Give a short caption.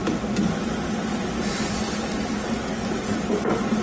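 Kitchen tongs clicking and knocking against the drawer of a Ninja dual-zone air fryer as steaks are turned over: about six short sharp knocks.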